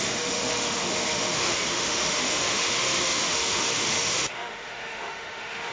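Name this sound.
vehicle engine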